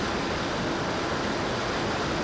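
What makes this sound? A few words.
model airplane motor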